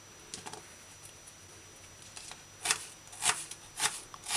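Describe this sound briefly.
Kitchen knife cutting an onion on a plastic cutting board.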